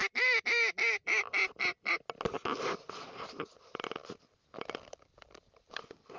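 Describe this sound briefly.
Loud duck quacking.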